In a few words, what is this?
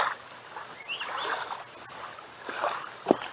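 lapping water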